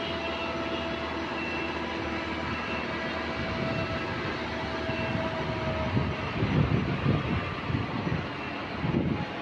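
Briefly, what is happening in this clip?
Flatbed tow truck's diesel engine running at the kerb, with street traffic passing.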